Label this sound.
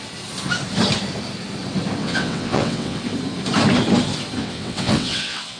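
roller coaster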